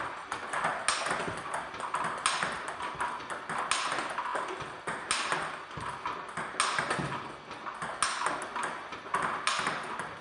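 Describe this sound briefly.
Table tennis balls clicking on the table and off a racket in a continuous drill against a ball-feeding robot.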